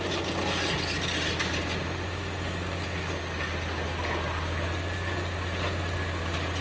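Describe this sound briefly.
Caterpillar D6C crawler dozer's diesel engine working steadily, with the clatter of its steel tracks and a few sharp knocks as the blade pushes brush and dirt.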